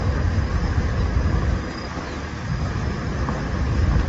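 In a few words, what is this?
outdoor rumble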